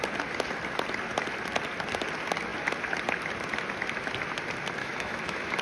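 Football crowd in a stadium applauding steadily, many individual claps throughout.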